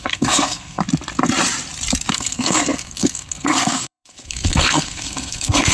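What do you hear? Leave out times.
Hands kneading raw chicken pieces into masala powder: irregular wet squelches and clicks as the spiced meat is squeezed and turned against the plate, broken by two short silences.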